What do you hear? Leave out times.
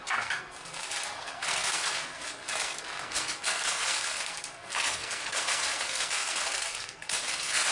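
Thin plastic milk bag crinkling and rustling as it is cut with scissors and worked open by hand, with many sharp irregular crackles.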